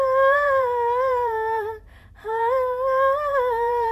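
A woman singing solo and unaccompanied in long, wordless held notes. There are two phrases, each wavering and sliding down at its end, with a short breath break about two seconds in.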